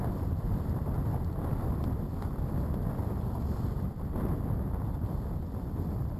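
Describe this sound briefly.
Heavy wind buffeting the microphone over water rushing and splashing along the hull of a HOOT sailing dinghy moving fast through choppy water.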